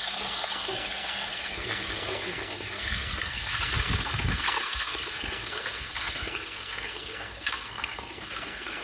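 Water gushing steadily from an outdoor pipe or fitting in the ground. There are brief low rumbles of the phone being handled about three and a half seconds in and a sharp click about seven and a half seconds in.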